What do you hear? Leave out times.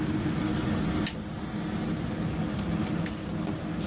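A wooden spatula stirring tofu puffs into simmering broth in a steel pot: wet squishing and sloshing, with a few sharp knocks of the spatula against the pot, over a steady low hum.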